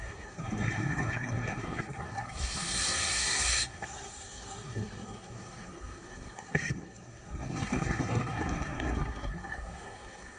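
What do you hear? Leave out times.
Scuba diver breathing through a regulator underwater.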